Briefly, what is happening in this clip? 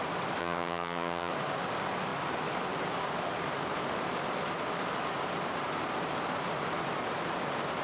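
Running noise inside a rubber-tyred MR-63 metro car under way: a loud, steady rush.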